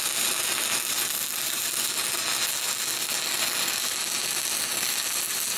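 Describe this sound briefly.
Stick-welding arc of a 6010 electrode running a downhill hot pass on steel pipe.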